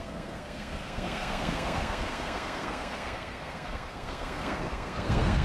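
Small waves washing onto a sand-and-pebble beach, with wind rumbling on the microphone, heaviest near the end.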